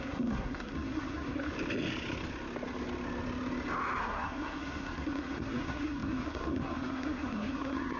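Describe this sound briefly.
Off-road motorcycle engine running continuously at varying throttle, with scattered clatter and sharp knocks throughout.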